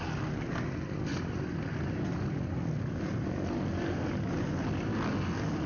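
Several small motocross dirt bikes racing past, their engines running hard in a loud, steady din.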